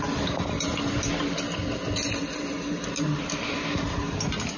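Scattered light clicks and taps, about a dozen, over a faint steady hum, like tableware being touched on a laid dinner table.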